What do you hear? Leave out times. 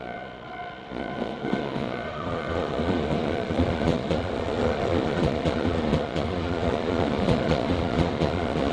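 Two electric trains pass over a level crossing one after the other, wheels clattering over the rail joints.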